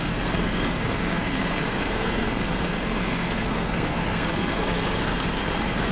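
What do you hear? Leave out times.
Helicopter engine and rotor noise heard from inside the cabin in level flight: a loud, even drone with a few steady whining tones, unchanging throughout.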